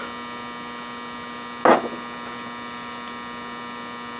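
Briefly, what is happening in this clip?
Steady electrical mains hum.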